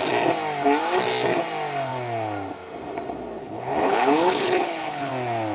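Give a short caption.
BMW M4's S55 twin-turbo inline-six, running a Bootmod3 stage 2 tune and catless downpipes through the stock exhaust with its flaps open, revved hard while parked: several short blips rising and falling.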